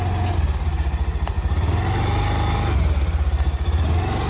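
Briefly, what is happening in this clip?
Honda Scoopy scooter's small single-cylinder engine idling steadily with a fast, even low pulse.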